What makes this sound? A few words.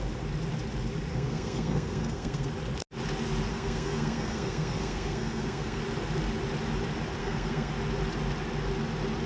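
wind noise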